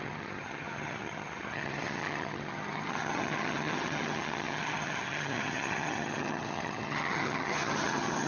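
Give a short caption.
Surf breaking and washing up a sandy beach, with wind on the microphone.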